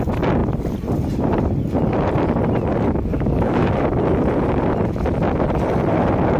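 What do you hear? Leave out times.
Wind rumbling and buffeting on a phone's microphone, steady and loud.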